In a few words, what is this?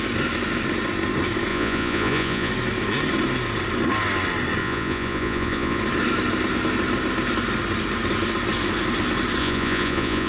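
motorcycle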